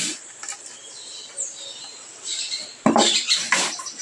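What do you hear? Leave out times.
Light rapid clicking as the wooden vise's threaded rod is wound by its knob.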